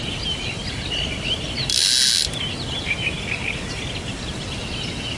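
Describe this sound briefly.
Several birds chirping and singing without a break. Two short, loud hissing bursts stand out.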